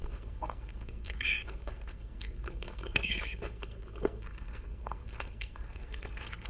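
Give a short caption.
Close-miked chewing of a mouthful of fried Maggi instant noodles: many small wet mouth clicks and smacks.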